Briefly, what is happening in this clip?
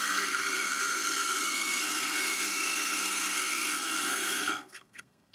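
Bandsaw running and ripping strips off a hardwood block: a steady sawing hiss over the machine's hum.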